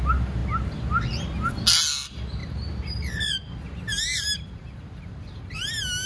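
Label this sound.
parakeet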